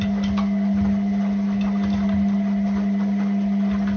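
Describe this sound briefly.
Front-loading washing machine running with a steady hum, while a kitten's paws tap lightly on the glass door now and then.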